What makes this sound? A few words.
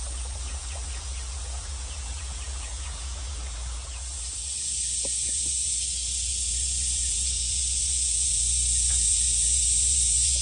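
insects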